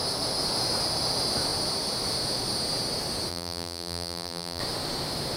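Insects in the woods, cricket-like, keeping up a faint, steady high-pitched chorus with a higher shrill layer above it.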